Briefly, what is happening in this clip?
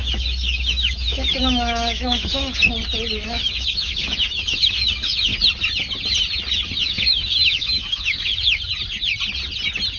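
A large brood of young chicks peeping without a break, many short high cheeps overlapping one another, over a low steady hum.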